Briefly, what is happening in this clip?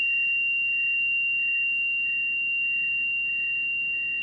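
Tuning fork ringing after being struck: one high, steady tone that slowly fades.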